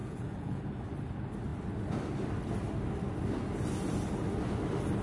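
6000-series diesel locomotive hauling a train of bogie oil tank wagons approaching, its engine rumble growing steadily louder. A brief high hiss sounds about three and a half seconds in.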